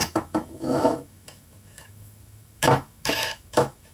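A wing nut being fitted by hand onto a screw at the end of a wooden embroidery scroll frame: light clicks and scrapes of metal on wood, with a sharper knock about three seconds in.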